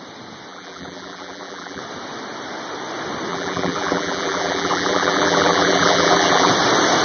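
Strong storm wind gusting through a large tree's leaves and branches, a steady rushing that grows louder for about six seconds and then holds.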